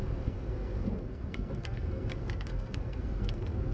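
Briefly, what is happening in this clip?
Steady road noise of a car driving on a wet road: engine and tyres rumbling, with scattered sharp ticks throughout.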